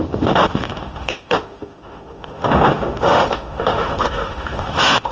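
Handling noise: a string of short rustles and rubs, with two sharp clicks about a second in.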